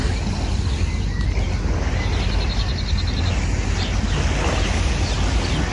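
Steady low rumble of wind and outdoor sea ambience, with a short rapid high bird trill about two and a half seconds in.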